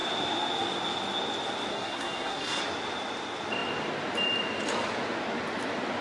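Light-rail train running on street track, with a steady high-pitched squeal that stops about three and a half seconds in. A shorter, lower whine follows over a constant broad noise.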